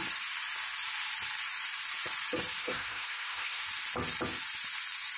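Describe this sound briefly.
Black chickpeas, onions and chilli-masala frying in a kadai: a steady sizzle, with a spatula scraping and tapping against the pan at irregular moments as the mixture is stirred, the masala being fried before water goes in.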